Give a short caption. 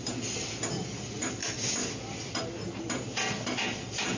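Steel excavator track chain parts (links, pins and bushings) being struck and handled with hammers and bars.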